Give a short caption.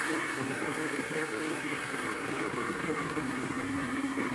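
Electric countertop blender motor switched on, running steadily at high speed while it blends the liquid ingredients of a cake batter (butter, eggs, lemon juice and milk).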